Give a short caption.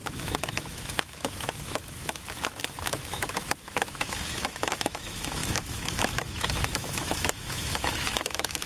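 Steady rain pattering on leaves and the ground: a dense, continuous crackle of drops.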